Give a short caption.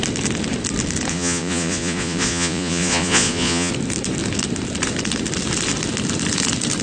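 Shrimp sizzling and crackling in a hot iron pan over a camping gas stove.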